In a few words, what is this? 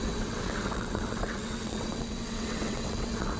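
quadcopter drone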